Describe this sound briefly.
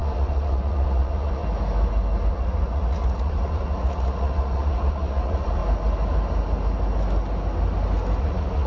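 Norfolk Southern freight train passing close by, its several diesel locomotives and wheels on the rails making a loud, steady low rumble.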